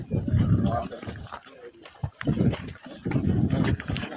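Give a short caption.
Footsteps of several people crunching and scuffing over loose stones and rocky soil, irregular and uneven, with voices talking among the group.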